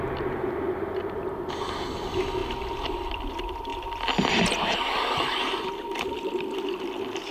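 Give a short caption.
Water heard underwater: a muffled, steady wash of moving water and gurgling with a low hum.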